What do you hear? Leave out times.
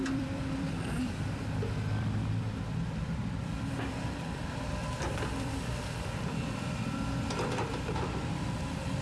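Kobelco hydraulic crawler excavator's diesel engine running steadily as it digs, its note shifting with the load, with a few scattered clunks and scrapes of the bucket in rocky earth.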